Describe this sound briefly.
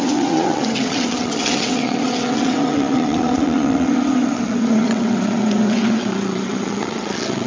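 A motor engine running steadily.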